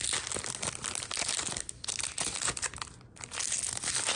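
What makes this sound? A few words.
booster pack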